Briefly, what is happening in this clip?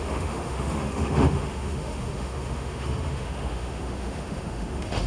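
A van's engine running with a steady low rumble.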